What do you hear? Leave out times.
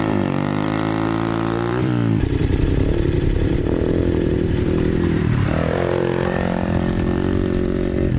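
Honda Grom's 125 cc single-cylinder four-stroke through a Black Widow aftermarket exhaust, ridden off-road: the engine revs rise and fall over and over as the throttle is opened and closed, and the sound changes abruptly a few times.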